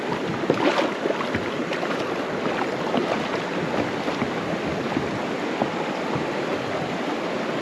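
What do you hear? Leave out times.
Shallow creek riffle rushing over rocks, a steady hiss of running water. A few brief louder surges break in.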